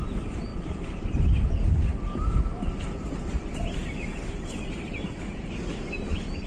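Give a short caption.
Outdoor background noise with occasional low thuds, and a few short, faint bird chirps and whistles.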